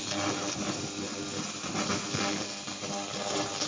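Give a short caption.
xTool MetalFab laser cleaner burning glue off a car wing panel.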